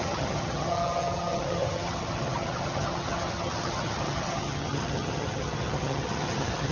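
Steady rushing of a mountain waterfall: an even, unbroken noise of falling water.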